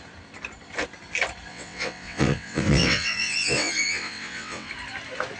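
A few scattered knocks and thuds, then a door hinge squeaking in a wavering squeal for about a second and a half, starting just past halfway.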